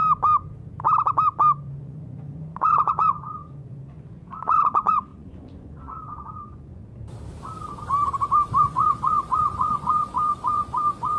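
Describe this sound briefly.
Zebra dove (perkutut) cooing.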